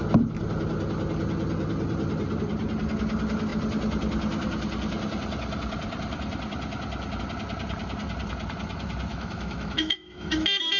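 Ashok Leyland truck's diesel engine idling steadily, with two sharp knocks about half a second in. Near the end the truck's horn sounds one short, pulsing multi-tone blast, and then the sound drops away.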